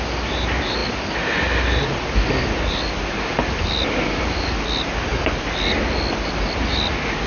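Insects chirping: short high chirps repeating irregularly several times a second over a faint outdoor background. Two small clicks are heard about three and a half and five and a half seconds in.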